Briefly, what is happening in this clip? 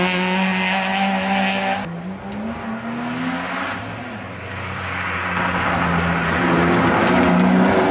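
Rally cars' engines revving hard as the cars come up the stage and pass, the pitch climbing through each gear and dropping at the shifts. Several cars are heard in turn, each pass cut sharply to the next.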